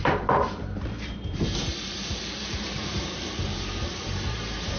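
Two quick knocks of a spoon against a mixing bowl while chicken is turned in its seasoning, then a kitchen tap running in a steady hiss, turned on about one and a half seconds in and shut off at the end.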